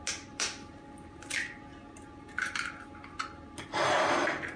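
Eggs being cracked open with a kitchen knife over a stainless steel mug: a series of short, sharp taps of the blade against the shells, with a longer rustling, crackling noise about four seconds in as a shell is pulled apart and the egg goes into the mug.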